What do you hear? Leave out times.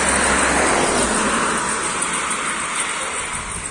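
A car driving past.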